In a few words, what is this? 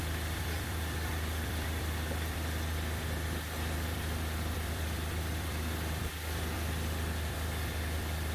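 UTV engine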